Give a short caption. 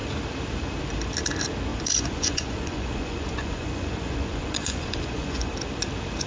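Light clicks and ticks of a small circuit board with brass standoffs being handled.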